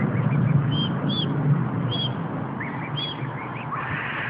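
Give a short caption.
Mute swan cygnets peeping: a scattered series of short, high chirps, a few clearer and louder ones among fainter ones, over a steady low background rumble.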